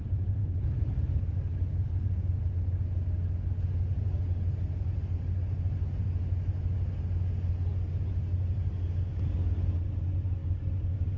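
Steady low engine drone of a passenger boat, heard from on board while it cruises.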